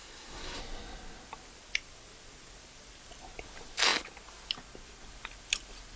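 Mouth sounds of a man tasting whisky: small wet clicks and chewing-like sounds as the spirit is worked around the mouth, with one short, louder slurp from the tasting glass about four seconds in.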